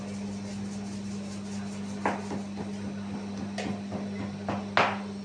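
A few sharp knocks and slaps of bakers working flatbread dough with a plastic scraper on a floured table, the loudest about two thirds of the way in, over a steady low hum.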